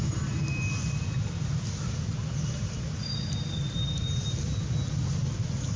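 Outdoor ambience: a steady low rumble with a few short, faint, high bird calls.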